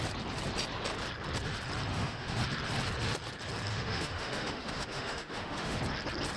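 Brush cutter running some way off, under a rough, rushing noise with a low rumble.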